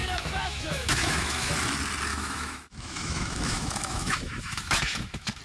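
Skateboard wheels rolling and grinding on rough concrete, with sharp clacks of the board striking the ground about a second in and again near the end.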